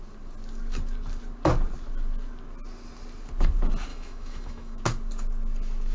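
Trading cards and their packaging being handled on a table: four short clicks and knocks, the loudest about two seconds in, over a faint steady hum.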